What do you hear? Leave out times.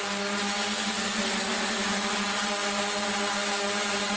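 Electric motors and propellers of a Droidworx ADX-4 coaxial multirotor drone buzzing steadily in flight, heard close up from the camera it carries, with the pitch wavering up and down as the motor speeds change.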